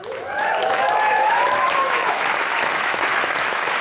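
Audience applauding, swelling over the first second, with a few voices whooping and cheering in the first two seconds.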